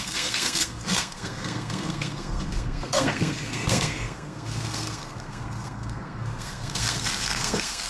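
Thin black plastic-bag sheeting crinkling and rustling as it is handled and split into two pieces, with a few sharp clicks.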